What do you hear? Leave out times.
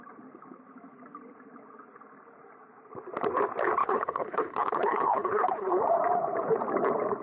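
Muffled underwater sound through a dive camera's housing: a steady low drone.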